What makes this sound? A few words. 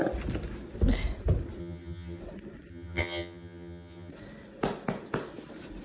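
dog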